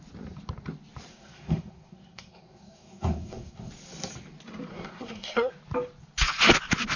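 Small taps and rustles as a 2½-week-old British Shorthair kitten shuffles on a tiled floor and paws at a feather toy. A louder burst of rustling comes near the end, then the sound cuts off.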